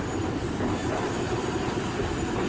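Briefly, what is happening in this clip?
Hiroshima Electric Railway 1900-series streetcar no. 1906 running along street-embedded track over road traffic.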